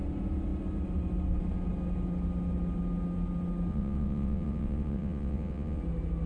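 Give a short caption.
Optare Solo bus's Mercedes-Benz diesel engine and drivetrain running on the move, heard from inside the passenger cabin.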